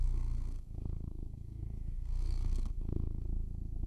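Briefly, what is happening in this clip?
Domestic cat purring close up.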